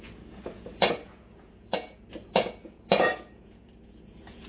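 An egg being knocked against the rim of a stainless steel mixing bowl to crack it: several sharp taps over about two seconds, the loudest about a second in.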